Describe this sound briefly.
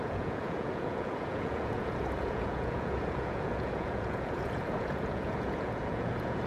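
Water of a river swollen after a typhoon, flowing steadily, with small waves lapping against the stones at the water's edge.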